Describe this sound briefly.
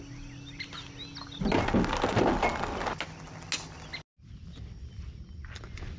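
Handling noises of gear being taken off a trailer.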